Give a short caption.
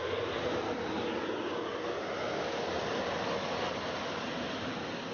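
Three ET22 six-axle electric freight locomotives coupled together and running light, with no wagons, approach and pass: electric motor hum and wheels on the rails.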